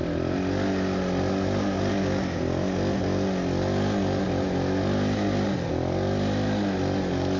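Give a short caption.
Can-Am Outlander 400 XT ATV's single-cylinder engine running under changing throttle, its pitch rising and falling.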